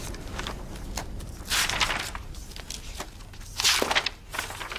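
Pages of a hardback book being turned, paper rustling and flapping in a few short bursts, the loudest about one and a half and three and a half seconds in.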